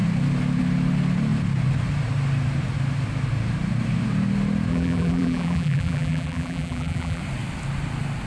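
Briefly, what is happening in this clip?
Swollen, fast-flowing floodwater rushing through a river weir.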